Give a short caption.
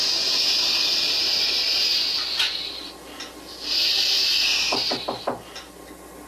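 Two bursts of loud hissing, like air or a spray being released.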